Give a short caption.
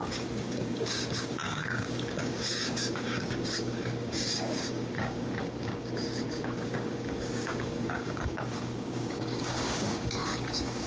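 Pug growling low and snorting over its chew bone as a hand reaches for it: a dog guarding its bone.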